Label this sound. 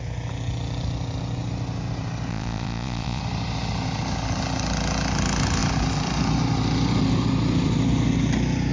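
engine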